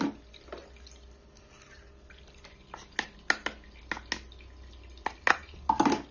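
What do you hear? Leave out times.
A toy kitchen sink's faucet trickling water, overlaid with many irregular clicks and knocks of wet plastic toy fruit and vegetable pieces being handled and knocked together, some in quick clusters.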